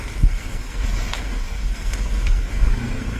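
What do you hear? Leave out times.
ATV engine running at low speed while riding over rough, leaf-covered forest ground, with occasional knocks and rattles from the bumps.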